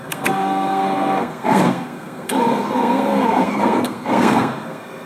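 CNC router's stepper motors driving the axes back to zero: a motor whine that holds a steady pitch for about a second, then rises and falls in pitch as the axes speed up and slow down. A sharp click comes just before the first move, and a short noisy burst comes about one and a half seconds in and again about four seconds in.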